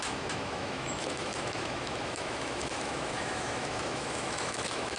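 Masking tape being peeled off a gel-coated canvas by hand: faint crackles and scattered ticks over a steady low hiss, the ticks thickening near the end.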